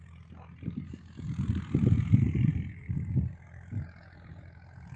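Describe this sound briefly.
Water running out of siphon pipes from an irrigation channel onto sandy field beds, a soft steady hiss, over a steady low mechanical hum.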